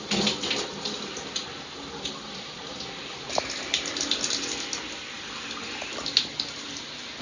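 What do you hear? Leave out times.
Shower water running steadily.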